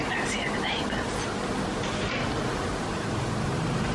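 A woman speaking softly, close to a whisper, for about the first second, then a single light knock about halfway through; otherwise quiet room tone.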